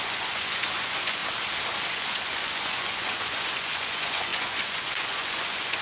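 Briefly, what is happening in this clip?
Steady rain hiss with scattered faint drop ticks.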